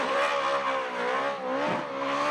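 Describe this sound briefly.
Ferrari V8-engined Toyota GT86 drift car held at high revs, its pitch wavering up and down as it slides, with the rear tyres squealing and spinning in a smoky burnout.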